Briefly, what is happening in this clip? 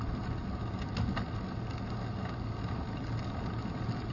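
Riding noise from a bicycle on wet pavement, picked up by a handlebar-mounted GoPro Hero 2: a steady low rumble of wind and rolling tyres, with a few sharp knocks along the way.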